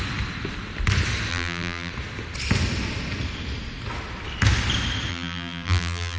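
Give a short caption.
Basketball sneakers striking the hardwood court floor as a player runs and steps through drills.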